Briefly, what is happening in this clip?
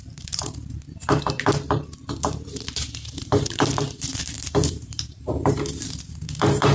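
Wooden spatula knocking and scraping in an iron kadhai as ghee melts into hot oil for a tadka.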